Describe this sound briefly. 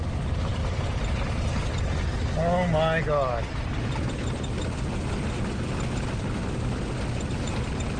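A 1982 Fleetwood Tioga motorhome under way: a steady engine drone with road noise.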